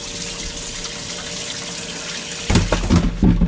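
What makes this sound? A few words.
livewell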